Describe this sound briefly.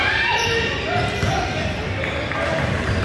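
Live game sound in a gym: a basketball dribbled on a hardwood court, with sneakers squeaking and players' and spectators' voices echoing around the hall.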